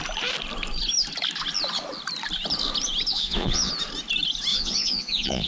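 Small birds twittering, with many quick, high, overlapping chirps, and two light knocks, one near the middle and one toward the end.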